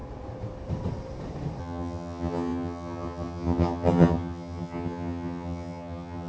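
Odakyu 8000 series electric train car, refitted with IGBT-VVVF control, running along the line: a steady rumble with wheels clacking over rail joints now and then. The loudest run of clacks comes about three and a half seconds in.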